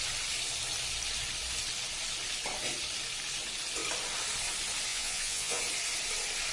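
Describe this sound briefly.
Chicken pieces sizzling steadily as they fry in hot oil in a kadhai over a low gas flame. A steel slotted spoon turns them, knocking and scraping against the pan with a few short clicks.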